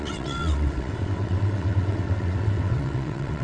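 Low steady engine drone that grows louder about half a second in, with a brief high-pitched call just before.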